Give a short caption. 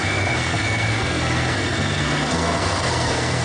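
Benchtop drill press motor running steadily with a high whine while a hole saw is fed down into a pine block, cutting a round plug.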